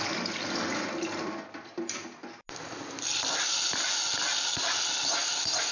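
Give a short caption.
Hot tempering of mustard seeds, dried red chillies and curry leaves sizzling as it is poured into a pot of curry, with a few clinks of a steel spoon against the pot.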